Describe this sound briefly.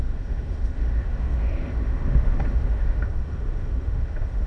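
Wind rushing over the microphone of a camera on a tandem paraglider in flight: a steady low rumble with a few faint clicks.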